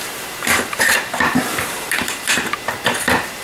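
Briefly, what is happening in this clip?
Small clicks and knocks of plastic epoxy bottles being handled and swapped.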